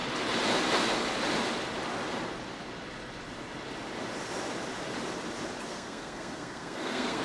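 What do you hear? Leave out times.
Wind of a severe thunderstorm gusting.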